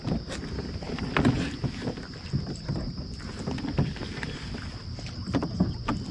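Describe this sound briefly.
Kayak on the water: scattered light knocks and water sounds around the hull as the boat and gear are handled, over a low rumble, with a faint steady high-pitched whine throughout.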